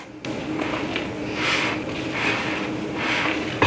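Rubber spatula scooping whipped egg whites from a glass bowl and folding them into thick cake batter: a run of soft scrapes and squelches, with one sharp knock just before the end.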